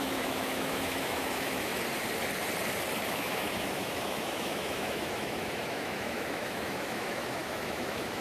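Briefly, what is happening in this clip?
Mountain river rushing over rocks and small rapids: a steady, full rush of water.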